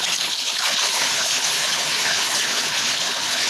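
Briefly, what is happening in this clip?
Water pouring steadily over a small backyard waterfall, an even, unbroken rush.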